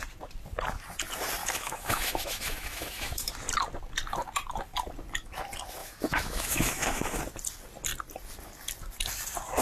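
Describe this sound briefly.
Close-miked eating: biting and chewing with wet smacks and crunches on fried stuffed pork intestine.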